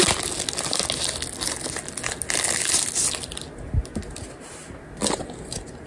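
Clear plastic shrink-wrap crinkling and tearing as it is peeled off a paper instant-soup cup, loudest about half a second in. A soft thud about four seconds in as the cup is set down, then another short crinkle.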